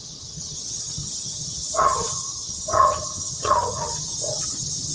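A dog barks three times about a second apart, starting two seconds in, then gives a couple of fainter barks. Under the barks runs a steady high buzz of insects.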